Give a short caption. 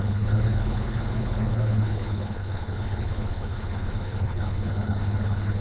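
Nissan GQ Patrol's petrol engine idling steadily, running on petrol, heard from inside the cabin as a continuous low hum.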